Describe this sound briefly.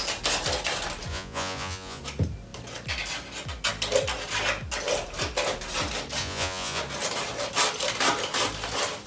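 Scissors snipping through crumpled aluminium foil, the foil crinkling and rustling as it is handled.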